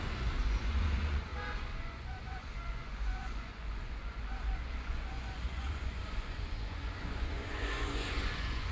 Taojiang Road, Shanghai - Walking on the street
Follow the footsteps, Walking on the street, In the bus station, erhu sound, Construction site sounds, Binaural recording, Zoom H6+ Soundman OKM II
Shanghai, China